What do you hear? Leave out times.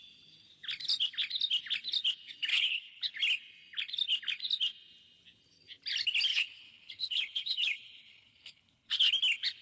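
Sooty-headed bulbul (kutilang) singing.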